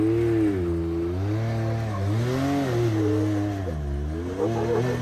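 Side-by-side UTV engine revving up and down in repeated surges as it crawls up a steep rock ledge, the loudest rev about half a second in.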